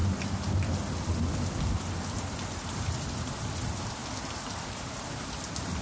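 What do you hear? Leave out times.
Steady rain falling, with faint scattered drop ticks and a low rumble underneath; no drum notes sound.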